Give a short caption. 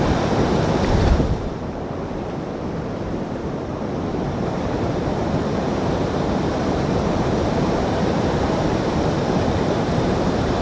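Steady rush of river current.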